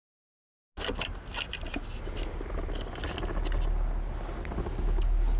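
After about a second of silence, faint scattered clicks and light plastic handling noise from work on a Honda Civic steering wheel hub: Phillips screws being undone to free the cruise control switch. A low steady rumble runs underneath.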